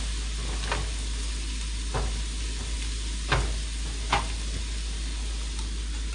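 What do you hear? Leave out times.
Spinach sizzling as it wilts in a hot frying pan, with a steady hiss.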